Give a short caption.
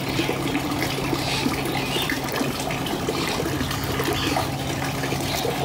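Kestrel chick tearing flesh from a dead mouse with its beak: faint, irregular wet picking and small clicks, over a steady low hum.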